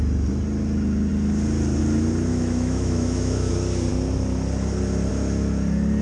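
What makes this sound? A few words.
ATV engine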